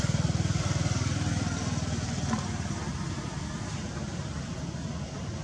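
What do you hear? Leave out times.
A motor vehicle engine passing at a distance.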